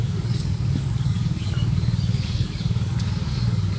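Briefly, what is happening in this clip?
A steady low mechanical hum.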